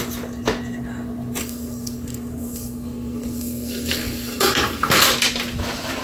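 Hard objects clattering and knocking on a wooden table, a few light clicks and then a burst of loud knocks about four and a half to five and a half seconds in, over a steady low hum.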